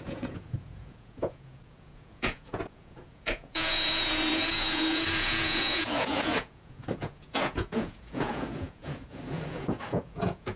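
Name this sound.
cordless drill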